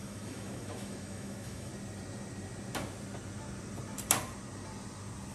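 A steady low hum with two sharp clicks a little over a second apart, about halfway through; the second click is louder.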